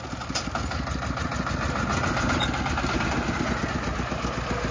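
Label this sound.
diesel engine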